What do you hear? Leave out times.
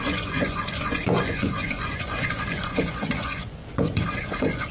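A metal fork stirring a thick baking soda cleaning paste in a ceramic bowl, scraping and clinking against the bowl.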